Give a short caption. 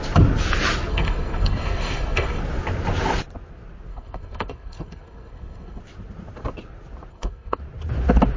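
Scattered light clicks and knocks of hands and a hand screwdriver on the plastic inside handle of an RV Lock keyless door lock as it is set against the RV door and screwed down.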